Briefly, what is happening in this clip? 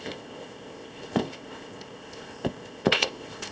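Scattered small clicks and knocks of a metal tool and carburetor parts being handled as the float hinge pin is worked out of a Honda GCV160 carburetor.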